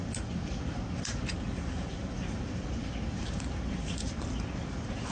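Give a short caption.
Scissors snipping through a stiff black hexagonal-mesh net fabric: about six sharp snips in quick succession.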